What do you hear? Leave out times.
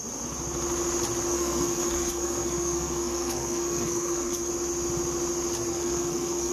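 Multihead computerized leather sewing machine running, stitching quilting into leather upholstery panels: fast, even needle strokes under a steady motor whine.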